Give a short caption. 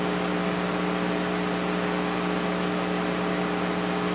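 Steady electrical mains hum: a low tone with a stack of higher overtones over a faint hiss, unchanging throughout.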